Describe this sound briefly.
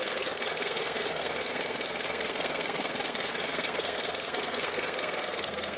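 Daewoo forklift's engine, fuelled from a propane tank, idling steadily.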